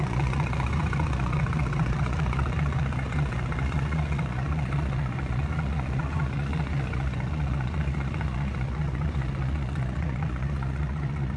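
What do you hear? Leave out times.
Boat engine idling steadily, a constant low hum with an even pulsing throb.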